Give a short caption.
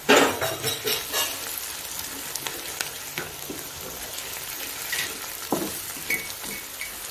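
Onions frying in ghee in an aluminium pot, a steady sizzle, as ginger-garlic and green chilli paste is added and stirred in with a wooden spatula. Scattered knocks and scrapes of the spatula and spoon against the pot.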